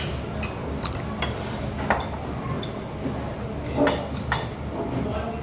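Scattered clinks and knocks of cutlery, plates and glass at a table, the loudest a little past three and a half seconds in, over a steady hum of restaurant background noise.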